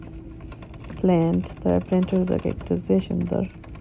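A woman speaking in short phrases over a faint steady hum, which is heard on its own for about the first second.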